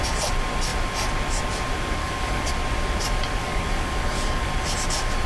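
Black felt-tip marker writing on spiral-notebook paper: faint, short scratchy strokes at irregular intervals as numbers are written.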